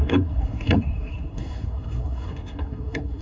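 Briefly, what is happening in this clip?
Phillips screwdriver turning a screw into a plastic expanding clip on a hood-deflector bracket, with scattered small clicks and creaks of the plastic as the screw threads in.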